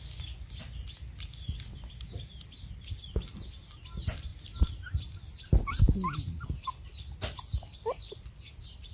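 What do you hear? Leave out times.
Puppies eating from a bowl, with small scattered clicks and knocks, against continuous rapid high-pitched bird chirping.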